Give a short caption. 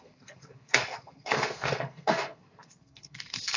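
A box of Fleer Showcase hockey card packs being torn open and the packs pulled out and ripped: an irregular string of short tearing and crinkling sounds of cardboard and pack wrappers.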